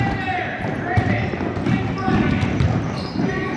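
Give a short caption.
Basketball being dribbled on a hardwood gym floor amid overlapping shouts and chatter from players and spectators, echoing in the large gymnasium.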